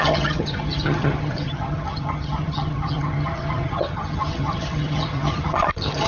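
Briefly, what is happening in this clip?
Papaya being shredded with a hand shredder into a steel bowl.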